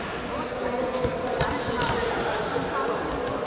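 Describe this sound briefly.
Futsal players shouting and calling to each other across a large sports hall, with repeated thuds of the ball being kicked and bouncing on the court.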